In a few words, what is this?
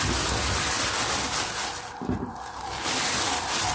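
plastic bag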